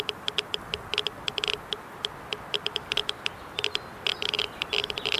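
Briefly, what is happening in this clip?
Handheld Geiger counter crackling with rapid, irregular clicks.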